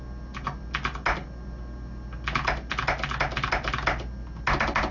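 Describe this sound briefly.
Computer keyboard being typed on in short bursts of quick keystrokes with brief pauses between.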